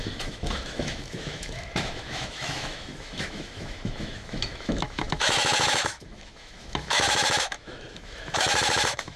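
Airsoft electric gun, a CYMA AKS-74U, firing three short full-auto bursts in the second half, each a rapid clatter of shots under a second long, about a second apart, with scattered single shots before them.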